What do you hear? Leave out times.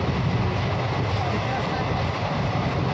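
Steady running noise of an Indian Railways passenger train heard from inside the coach, loud and continuous through the open barred windows.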